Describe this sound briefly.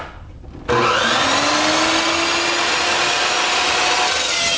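Evolution EVOSAW380 14-inch cold saw whining up to speed.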